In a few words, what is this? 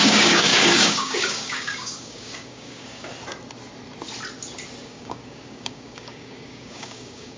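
pouring water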